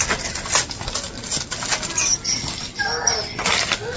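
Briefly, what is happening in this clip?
Plastic packaging rustling and crinkling as items are handled and dug out of a cardboard box, with a few sharp clicks and taps.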